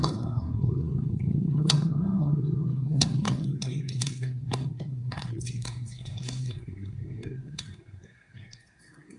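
Close-miked chewing of grilled pomfret and rice eaten by hand: wet mouth sounds with many sharp lip smacks and clicks. It goes much quieter about seven and a half seconds in.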